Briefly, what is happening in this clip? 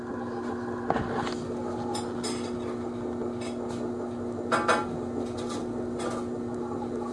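A steady low mechanical hum from a household machine, with room noise.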